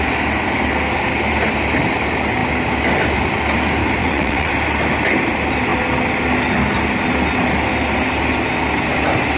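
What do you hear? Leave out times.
John Deere 595D hydraulic excavator's diesel engine running steadily under load as it digs and loads soil, with a few faint knocks.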